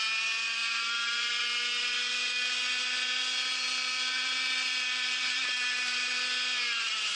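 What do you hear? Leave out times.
Vortex MiniRok 60 cc two-stroke kart engine running close up at high revs, around 14,500 rpm, with a high buzzing tone that climbs slightly.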